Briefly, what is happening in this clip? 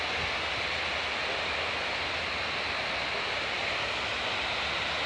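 Water pouring over a low weir into a churning pool below: a steady, unbroken rush.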